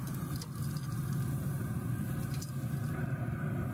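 Steady low rumble of a grill's burners running under the grate, with a couple of light clicks of metal tongs on the grill.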